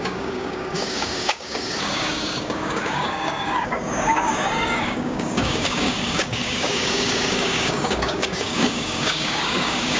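Industrial robot moving a Tucker TR 610 stud-welding head: its servo drives whine in rising-then-falling glides with each move, over a steady machine hum, with a few sharp clicks.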